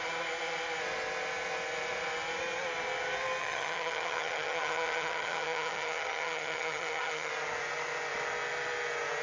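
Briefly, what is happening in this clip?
Brushless motors and propellers of a 7-inch FPV quadcopter whining steadily in flight.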